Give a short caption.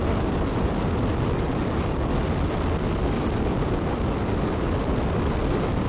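Hero XPulse 200 motorcycle riding at a steady speed: a loud, constant rush of wind over the microphone with the single-cylinder engine's drone underneath.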